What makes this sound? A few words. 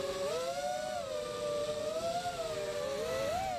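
racing drone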